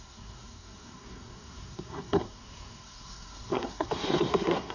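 Handling noise from a plastic motor-oil bottle, most likely being taken out of the engine's filler neck and set down: a couple of sharp knocks about two seconds in, then a clattering run of hollow knocks and rattles near the end.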